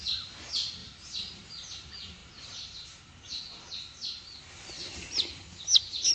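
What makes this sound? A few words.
chick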